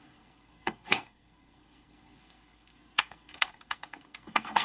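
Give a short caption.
Scattered small clicks and knocks of hard objects being handled.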